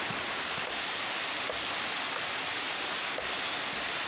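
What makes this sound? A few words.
knocking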